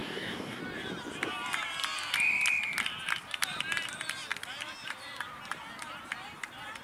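Voices calling out across a junior Australian rules football match, with one short umpire's whistle blast of under a second about two seconds in. A scatter of sharp clicks and taps follows through the second half.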